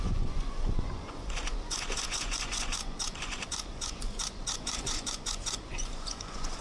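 A rapid run of sharp mechanical clicks, about five a second for several seconds, then stopping.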